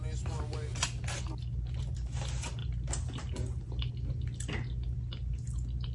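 Close-miked chewing of a forkful of potatoes and sausage: many small, irregular mouth clicks over a steady low hum.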